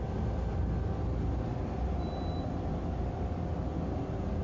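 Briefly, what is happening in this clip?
CNC lathe running with a steady mechanical hum and a few steady whining tones over a low rumble.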